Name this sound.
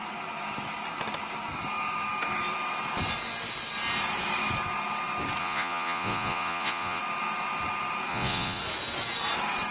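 table saw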